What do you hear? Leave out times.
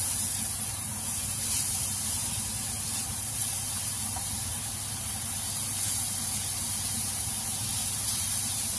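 Shredded cabbage and carrot sizzling in oil in a frying pan as a silicone spatula stirs them, a steady frying hiss with faint scrapes.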